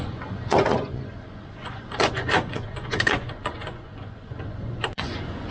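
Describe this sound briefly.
Irregular knocks and clunks as a Windrider 17 trimaran and its lines are tied off to a wooden dock, over a low steady hum.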